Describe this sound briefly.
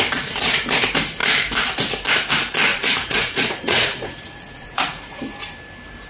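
A deck of tarot cards being shuffled by hand: a fast, irregular run of soft card clicks and flicks.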